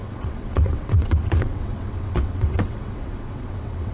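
Computer keyboard being typed on: a quick run of about a dozen sharp keystrokes between about half a second and three seconds in, over a steady low hum.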